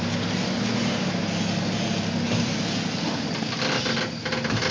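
Engine of a tube-chassis rock-crawler buggy running steadily at low revs as it crawls over rocks, with a short cluster of knocks about four seconds in.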